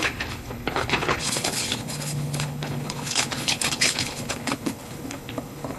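Paper envelopes and a paper bill being handled on a desk: rustling and crinkling with scattered light taps and clicks.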